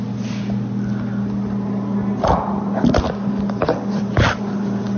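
A handful of knocks and clunks from things being handled and set down, the loudest about two and a half seconds in, with four more over the next two seconds, over a steady low hum.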